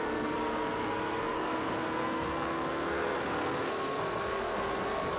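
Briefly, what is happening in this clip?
Racing kart's engine heard from on board at close range, running hard.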